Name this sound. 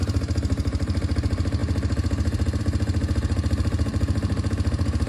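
ATV engine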